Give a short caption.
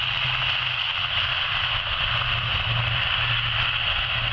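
Twin turboprop engines of an Aer Lingus Regional ATR airliner rolling out on the runway just after touchdown: a steady drone with a high turbine whine over a low propeller hum.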